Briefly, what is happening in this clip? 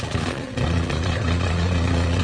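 Toyota pickup truck's engine just started and running at a raised idle.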